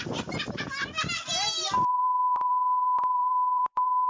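People talking for about two seconds, then a steady, loud single-pitch beep near 1 kHz takes over the whole sound track, broken by a few brief clicks. It is an edited-in bleep tone that blanks out the audio.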